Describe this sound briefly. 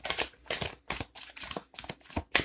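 Tarot cards being shuffled by hand: a quick, irregular run of papery card clicks and slaps.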